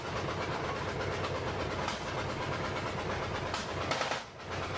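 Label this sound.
gunfire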